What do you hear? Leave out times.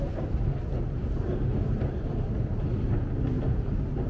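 Steady low rumble of a long metro escalator running, heard from on board, with a few faint clicks.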